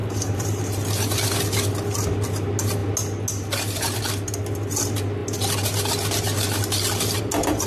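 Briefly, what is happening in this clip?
A wire whisk beating eggs, water, oil, powdered milk and sugar in a stainless steel bowl: a fast, continuous scraping and clinking of the wires against the metal, with a few sharper knocks.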